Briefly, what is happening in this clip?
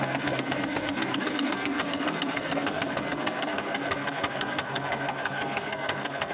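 4-inch-scale Foster steam traction engine running.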